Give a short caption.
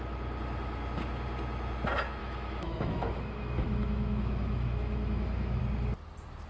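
Tow truck engine running steadily, its pitch and level shifting abruptly several times, with scattered metal clanks and knocks as the wheel-lift gear is set under a car's front wheel.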